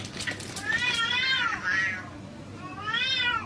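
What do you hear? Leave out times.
Cats yowling and meowing during a fight: about four drawn-out cries that rise and fall in pitch.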